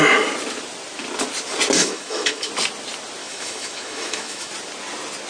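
Light clicks and handling noise as a hand grips and turns the lathe chuck, with one sharp click about one and a half seconds in.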